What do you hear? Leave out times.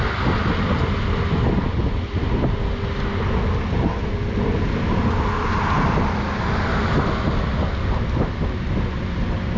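Wind rushing over the microphone and the rumble of a ride along a paved path, with a faint steady whine.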